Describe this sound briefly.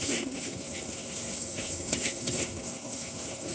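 Fried rice sizzling in a steel wok while a metal spatula scrapes and tosses it.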